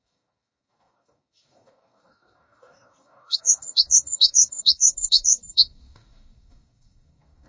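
Cinereous tit (gelatik batu) singing: a quick, high two-note phrase repeated about six times over some two seconds, starting about three and a half seconds in.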